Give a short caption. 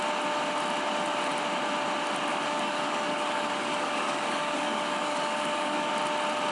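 Room tone: a steady hiss with a faint steady whine or hum, the background noise of a voice recording.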